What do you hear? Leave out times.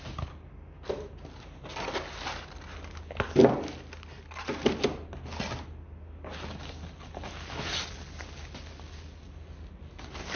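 Plastic wrapping crinkling and cardboard rustling as a boxed air purifier is handled and unwrapped, with a few short knocks.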